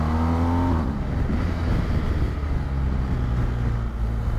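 A BMW adventure motorcycle's engine heard from the rider's seat, with wind rushing over the microphone. The engine note rises for about a second, then drops away as the throttle is closed and the bike slows. A steady engine note picks up again near the end.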